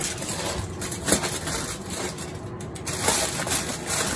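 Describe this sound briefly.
Aluminium foil crinkling and rustling in short, irregular bursts as hands press and shape it into pouches.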